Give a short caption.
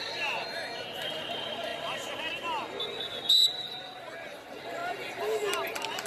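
Referee's whistle blown in two short, shrill blasts.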